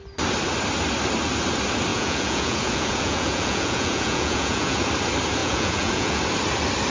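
Water rushing over a low weir in a rocky river: a loud, steady rush that starts abruptly about half a second in.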